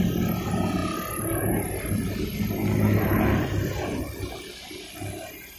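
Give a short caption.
Honda GX four-stroke backpack brush cutter running with a nylon string head, its engine pitch shifting as the throttle changes while it cuts grass.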